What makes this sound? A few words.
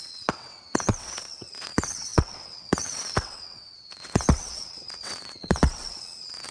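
firework cake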